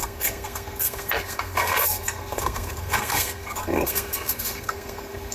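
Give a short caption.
Hands handling a plastic instrument cluster and its small parts: scattered light clicks and rubbing.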